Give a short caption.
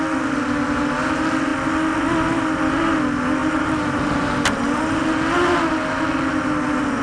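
Brushless motors and propellers of a ZMR 250 racing quadcopter whining continuously, the pitch rising and falling with the throttle, with a few sharp upward swells.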